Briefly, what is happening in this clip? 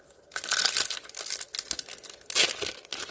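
Foil wrapper of a Panini Score football card pack being torn open and crinkled by hand, in three bouts of crackling.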